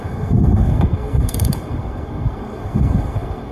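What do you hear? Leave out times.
A ratchet and a click-type torque wrench working on intake manifold bolts, tightening them to torque spec. Scattered ratcheting clicks run through.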